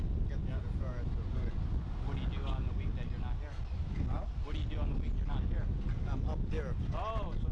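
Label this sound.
wind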